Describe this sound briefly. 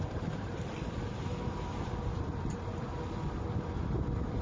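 Wind buffeting the microphone in uneven gusts, with a faint steady engine hum underneath.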